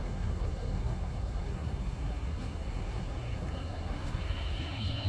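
A heavy vehicle's engine running with a steady low rumble over road noise. A high steady whine joins near the end.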